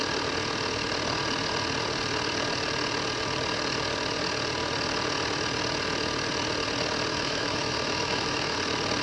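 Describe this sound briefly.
A few short knocks as the workpiece is handled.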